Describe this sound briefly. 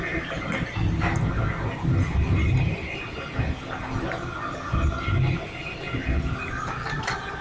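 Typing on a computer keyboard: scattered, irregular key clicks.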